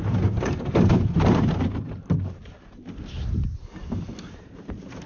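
A Pelican Trek 75 plastic sleigh being turned over by hand and set down on packed snow: hollow plastic thunks and scraping, busiest in the first couple of seconds, with a sharp knock near the end.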